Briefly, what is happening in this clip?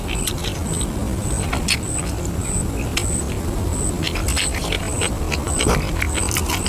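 Close-miked chewing of grilled catfish, a run of crisp clicks and crunches with some louder clusters, as the fish is eaten and torn apart by hand.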